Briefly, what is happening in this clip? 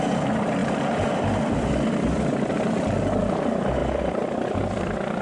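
A police MBB Bo 105 helicopter flying low, with steady rotor and turbine noise and a low throbbing underneath.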